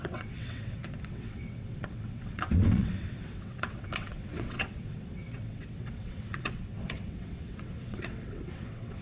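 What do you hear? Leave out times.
Scattered light clicks and ticks of a small flathead screwdriver working the plastic fasteners in the plastic housing of a Philips IntelliVue MP20 patient monitor.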